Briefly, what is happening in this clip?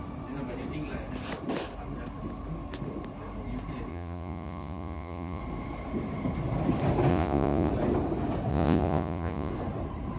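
Inside an SMRT C151A metro train running along the track.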